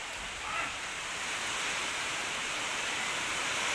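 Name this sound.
rain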